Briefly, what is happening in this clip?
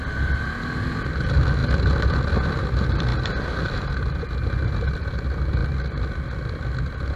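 Motorcycle engine heard from the rider's seat.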